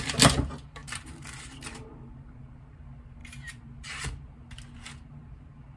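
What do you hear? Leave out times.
Plastic food trays rustling and crinkling, with light taps and clinks of dishes and glass on a stone countertop, in two busy stretches.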